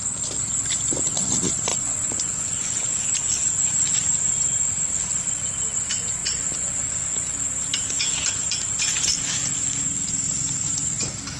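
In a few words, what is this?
insects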